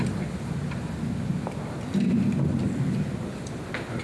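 Microphone handling noise: low rumbling and rustling as a troublesome microphone is adjusted, with a loud thump right at the start and another about two seconds in.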